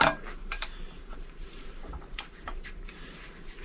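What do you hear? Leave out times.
Scattered, irregular clicks and clinks of a steel wrench being handled and set on the crankshaft hub bolt during the final angle tightening.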